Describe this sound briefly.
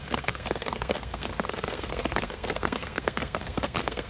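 Heavy rain falling steadily.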